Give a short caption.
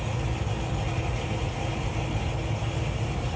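Engines of classic pickup trucks running steadily as they cruise slowly past one after another.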